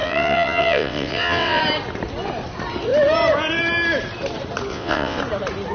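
Spectators shouting encouragement at passing runners in several drawn-out, high-pitched calls, with the runners' footsteps slapping the pavement.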